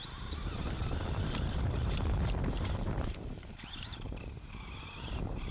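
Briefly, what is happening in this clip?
On-board sound of a Team Associated SC10 radio-control short-course truck driving, its motor and gears whining in a pitch that rises and falls with the throttle, over loud rumbling noise from the chassis and tyres.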